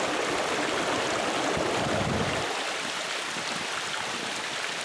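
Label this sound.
stream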